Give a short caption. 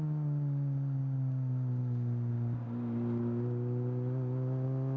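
A Mini Cooper race car's engine heard from inside the cockpit, running steadily at moderate revs.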